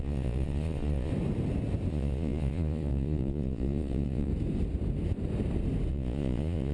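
Wind rushing over a motorcycle-mounted action camera's microphone at road speed, a steady low rumble with the bike's running noise underneath.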